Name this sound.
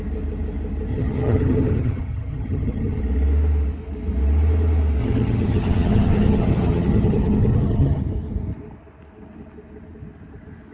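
car engine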